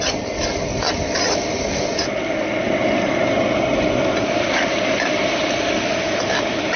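Sliced pork sizzling as it stir-fries in a stainless steel wok on a portable gas stove. A metal ladle stirs it, scraping and knocking against the pan several times.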